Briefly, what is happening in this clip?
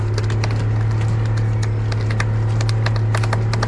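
Steady low hum of a small fishing boat's engine running, with rapid, irregular tapping and knocking on top of it.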